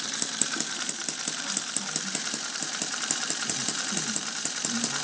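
Bob Shores-designed Little Angel model hit-and-miss engine, a tiny single-cylinder spark-ignition engine of half-inch bore, running steadily on lamp oil with its governor disconnected, so it fires on every cycle. It makes a fast, even train of sharp pops, several a second.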